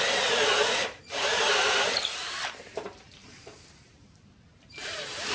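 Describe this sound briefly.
Cordless drill with a larger twist bit boring straight through the edge of a wooden block, running in two spells.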